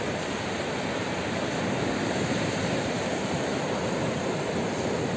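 Surf of a rough sea breaking on a beach, a steady rush of noise.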